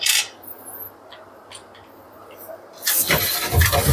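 Corded electric drill driving a screw through a wooden runner strip into the cabinet side, starting about three seconds in and running on. A short, loud sharp noise comes just after the start.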